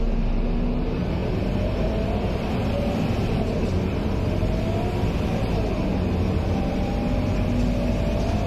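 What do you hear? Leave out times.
Scania K230UB bus heard from inside the cabin while driving: the rear-mounted five-cylinder diesel engine running under way over steady road and body noise. A whine rises and falls several times through the ride.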